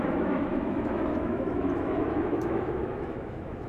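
A formation of nine CT-114 Tutor jets, each with a single turbojet, flying past: a steady, loud jet rumble that eases off near the end as the formation moves on.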